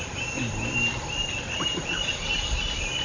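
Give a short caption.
Tropical forest creek ambience: a steady high insect drone throughout.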